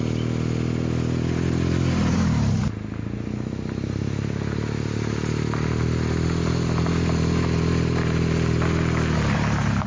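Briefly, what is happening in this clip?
Motorcycle engine running as the bike rides up toward the camera, growing louder as it nears, in four separate stretches that cut off abruptly.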